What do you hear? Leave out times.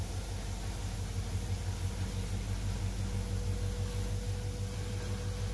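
EMD diesel-electric locomotive engine idling with a steady low throb.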